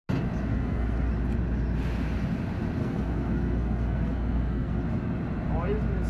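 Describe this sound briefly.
Toronto subway train (TTC H6 car) running through a tunnel, heard from inside the car.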